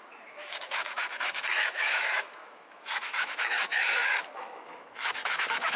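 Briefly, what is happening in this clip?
Large kitchen knife shredding a half cabbage into fine strands on a wooden chopping board, with quick rasping slicing strokes.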